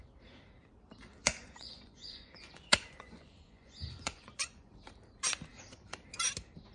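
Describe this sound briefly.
Hoof knife paring and scraping the hard, dry sole of a horse's hoof: irregular crisp cuts and scrapes.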